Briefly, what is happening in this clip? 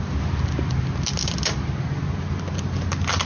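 Felt puzzle pieces being pulled off hook-and-loop (Velcro) tabs.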